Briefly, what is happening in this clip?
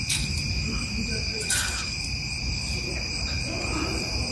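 Steady chorus of insects trilling high and unbroken.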